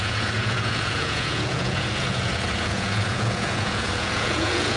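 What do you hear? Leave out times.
Demolition derby car engines running and revving together in a steady, unbroken engine din.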